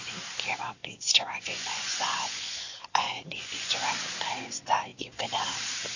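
A woman whispering softly, close to the microphone, in continuous phrases with short pauses.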